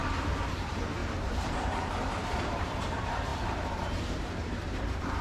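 Freight train wagons rolling slowly along the rails: a steady low rumble of steel wheels on track, with a faint squeal now and then.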